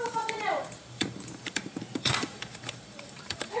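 Computer keyboard keys tapped one at a time: a handful of scattered, separate clicks, the loudest a little past halfway.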